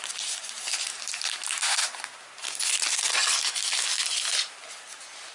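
Thin plastic bag crinkling and rustling in the hands as an earbud charging case is pulled out of it, in two spells, the second louder.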